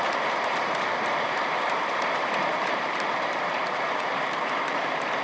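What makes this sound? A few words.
applause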